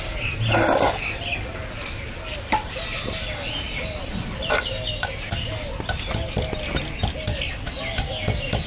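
Stone grinder (nora) knocking and crushing ginger and green chilli on a flat stone grinding slab (shil): a run of sharp, irregular clicks that gets busier in the second half. Faint chirping calls sound behind it.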